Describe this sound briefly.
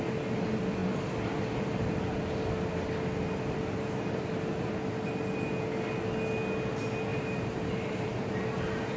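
Steady roar of a glassblowing workshop's gas-fired furnace and burners, with electric fans running and a constant hum.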